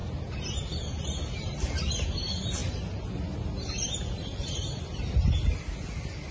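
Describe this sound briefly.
Kangaroos feeding on a pile of cut needle-leaved branches, with irregular short rustles and crunches, while birds chirp now and then. A steady low rumble runs underneath.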